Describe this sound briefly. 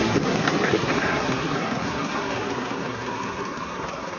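The TBM-3E Avenger's Wright R-2600 Cyclone twin-row radial engine idles on the ground with its propeller turning.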